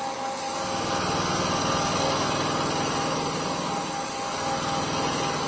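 Haas TL-15 CNC lathe at work turning a metal part: the spindle runs with a steady whine under the noise of the cut. The cutting grows a little louder about half a second in and eases off near the end.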